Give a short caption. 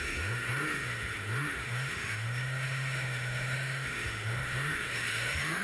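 Ski-Doo Summit X snowmobile's two-stroke engine running on the trail.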